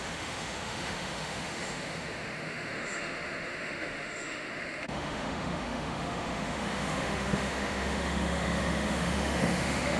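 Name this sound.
rail vehicle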